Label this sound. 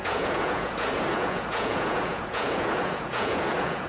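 pistol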